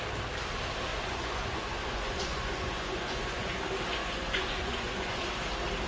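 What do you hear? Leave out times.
Hot spring water running in a steady hiss, with a few faint drips or pops scattered through it.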